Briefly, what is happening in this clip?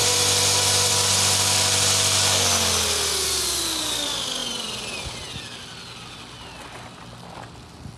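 Blade 330S RC helicopter's X-Nova XTS brushless motor and rotor head running with a steady whine.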